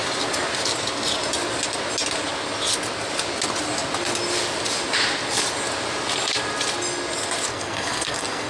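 Light ticks and rustles of a thin plastic flat flex cable, the print-head ribbon cable of an Epson TM-U220 printer, being handled and laid against a workbench. The ticks are scattered and irregular, the sharpest about two-thirds of the way in, over a steady background hiss.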